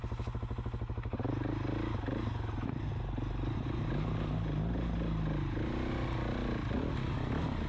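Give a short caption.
Adventure motorcycle's engine running as it is ridden down a dirt trail, heard from on board.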